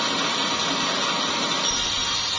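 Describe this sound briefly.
Sawmill saw running and cutting through a small-leaf acacia log: a loud, steady sawing noise with a faint whine.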